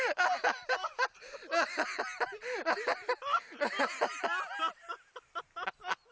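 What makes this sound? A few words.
laughter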